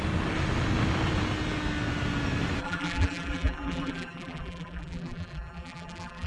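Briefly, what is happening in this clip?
Honda CBR650R's inline-four engine accelerating under way.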